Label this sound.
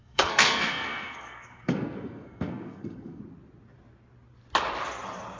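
baseball bat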